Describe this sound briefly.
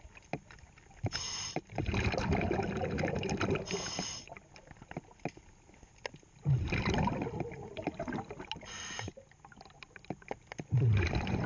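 A diver breathing through a regulator underwater.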